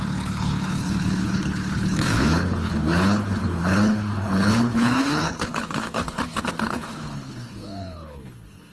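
Big-turbo Honda Civic EG engine idling, then revved in three or four quick rising blips about two seconds in. It then sits on the two-step launch limiter, popping and crackling for about a second and a half, before the revs fall back.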